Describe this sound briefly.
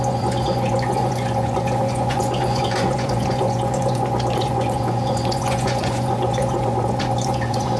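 A steady low hum with faint, scattered wet clicks and smacks from eating sticky natto.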